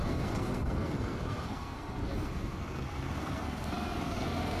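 Motorcycle running on the road, its engine and road and wind noise heard from the rider's camera. The sound eases off around the middle, then builds again near the end as the engine note rises.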